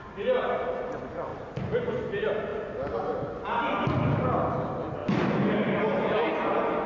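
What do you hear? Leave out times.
Footballers shouting to one another during an indoor five-a-side game, echoing in the hall, with a few sharp thuds of the ball being kicked.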